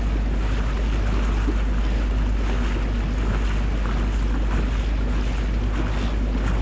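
Boat underway: a steady engine drone mixed with water rushing past the hull and wind buffeting the microphone.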